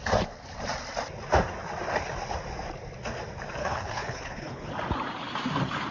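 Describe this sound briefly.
River water splashing and sloshing as buckets of water are thrown over tractors standing in the shallows, with many short sharp splashes.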